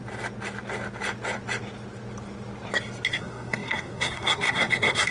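Dial caliper being slid and set: the jaw runs along the steel beam, making faint scratchy rasping in a few short spells, the last one near the end denser than the rest.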